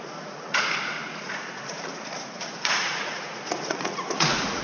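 Ice hockey skate blades cutting and scraping on the ice in three sudden rushes of hiss, about a second and a half to two seconds apart, with a few sharp knocks near the end.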